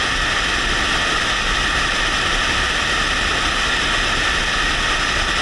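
Mountain stream's rushing water: a steady, even hiss that holds level throughout.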